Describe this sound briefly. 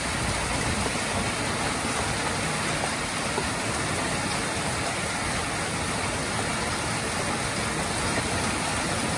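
Heavy rain pouring down in a steady, dense hiss onto paved ground and a parked car.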